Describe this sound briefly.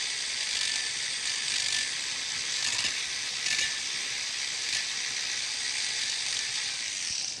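Flexible-shaft rotary tool spinning a small burr against the port edges of a two-stroke cylinder bore, chamfering them: a steady high whine with scattered ticks.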